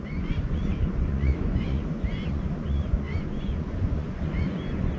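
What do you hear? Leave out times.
Birds calling, many short rising-and-falling chirps, over a low rumble of wind on the microphone.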